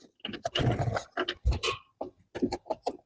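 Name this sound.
lifting ring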